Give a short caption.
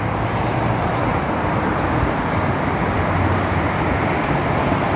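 Steady traffic noise from a busy multi-lane highway.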